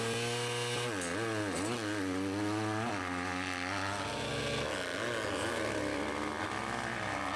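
Motocross bikes launching off the start gate: an engine held at steady high revs, then falling and climbing in pitch several times as it shifts up through the gears while accelerating away. A second bike's engine joins about four seconds in.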